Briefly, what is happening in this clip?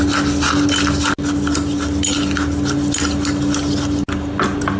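A metal fork muddling watermelon pieces with sugar, mint and lime in a glass.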